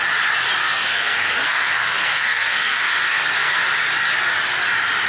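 Dense chorus of many birds calling at once, a steady din in which no single call stands out.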